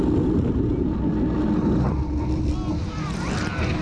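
Tour jet boat running at speed across open water: a steady engine drone under rushing water and wind on the microphone. Passengers' voices rise and fall over it from about two seconds in.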